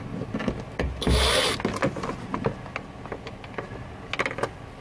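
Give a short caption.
Cordless driver running in short bursts on the screws of wooden cabin trim, with knocks and clicks of handling in between.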